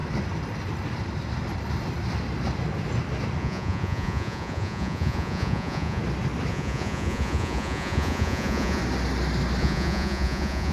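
Passenger coaches of a departing train rolling past on the rails, a steady rumble with faint clicks of the wheels. From about seven and a half seconds in, a steady low drone swells as the train's diesel power-generator car draws level.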